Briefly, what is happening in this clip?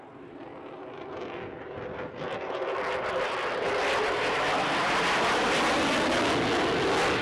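F-16 fighter jet in flight: the continuous rushing noise of its single turbofan engine, with a slowly wavering, sweeping tone.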